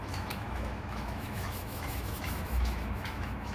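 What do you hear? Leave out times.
Rottweiler chewing a raw chicken back: wet mouthing and crunching of the meat and bone, with many small clicks and smacks.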